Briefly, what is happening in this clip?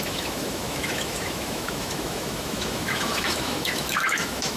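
Water poured from a plastic jerrycan into a stainless steel stockpot of cochineal dye liquid, topping up the dye bath.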